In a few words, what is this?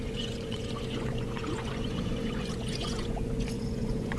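trolling motor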